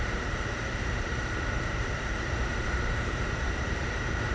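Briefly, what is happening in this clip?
A motor running steadily, with a low rumble under two constant high whining tones.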